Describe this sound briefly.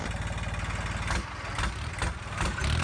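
Tractor diesel engine sound, running steadily.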